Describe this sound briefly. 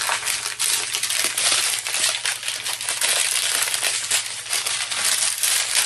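Crinkling plastic as small packets of diamond-painting drills are handled and slipped into a Ziploc bag.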